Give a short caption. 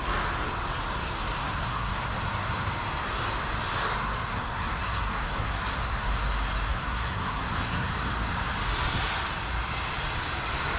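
Self-serve car wash spray wand spraying foam soap onto a pickup truck's body: a steady rushing spray over a low rumble.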